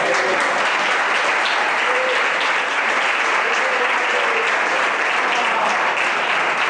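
Audience applauding: dense, steady clapping from a roomful of people that starts abruptly, with a few voices faintly under it.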